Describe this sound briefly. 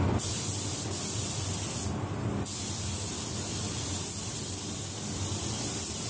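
A paint spray gun hisses steadily as clearcoat is sprayed onto a truck in long passes. The hiss breaks off briefly when the trigger is let go between passes.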